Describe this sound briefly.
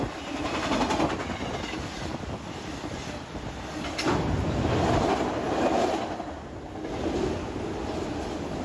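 Union Pacific freight train's boxcars and autorack cars rolling past at close range, a steady rumble with the steel wheels clacking over rail joints again and again.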